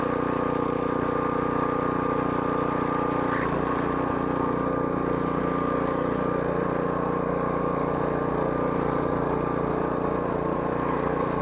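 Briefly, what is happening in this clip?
Daewoo DAST 7565 petrol snowblower's engine running steadily under load as the machine clears wet, heavy snow.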